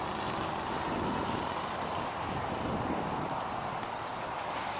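Steady rush of distant highway traffic, mixed with wind on the microphone.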